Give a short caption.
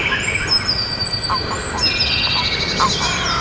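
Chorus of frogs calling, many overlapping calls at once, with short high notes repeating over them throughout.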